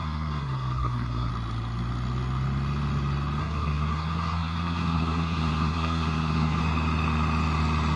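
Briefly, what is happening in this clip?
Kubota M6040SU tractor's four-cylinder diesel engine working under load as it pulls a rotavator through wet mud.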